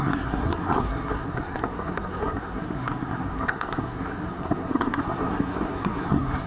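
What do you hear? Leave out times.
Air rushing past an Icaro 2000 RX2 hang glider in flight: steady wind noise with a low rumble, and a few scattered light clicks.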